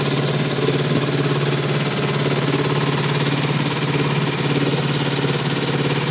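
A small fishing boat's engine running steadily while the boat is underway: a constant low drone that does not change in pitch or level.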